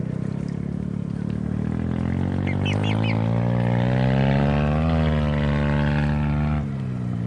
Lodmoor bird reserve - with some boy racers at the beginning.